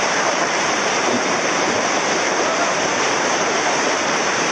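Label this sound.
river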